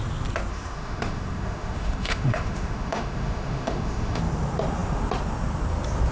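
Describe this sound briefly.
A knife chopping into palmyra palm fruit.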